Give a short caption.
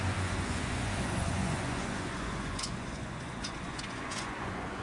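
Road traffic.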